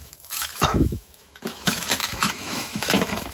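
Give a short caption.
Irregular footsteps crunching over rubble and broken plaster, a few steps louder than the rest.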